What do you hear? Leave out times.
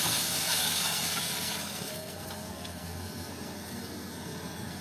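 Hitachi hydraulic excavator's diesel engine running steadily.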